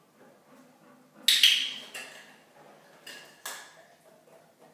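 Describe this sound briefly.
Dog-training clicker clicked several times, sharp metallic clicks with a brief ring.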